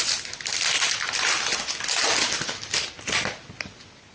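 Trading card pack wrapper crinkling and tearing as it is ripped open, a run of rough rustles that dies away about three and a half seconds in.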